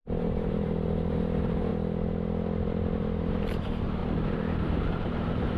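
Yamaha Mio Sporty scooter's single-cylinder four-stroke engine running at a steady cruising speed under way, with wind and road rush. The higher part of the engine note drops away a little past halfway, with a brief faint click.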